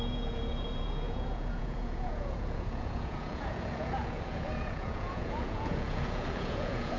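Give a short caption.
Busy city-street traffic: double-decker buses and cars running close by in a continuous rumble.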